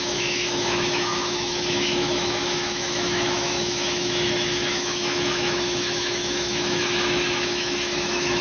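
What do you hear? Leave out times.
Blast cabinet nozzle hissing steadily as compressed air and blast media hit an aluminium engine cover. The hiss shifts a little as the nozzle moves over the part, over a steady hum.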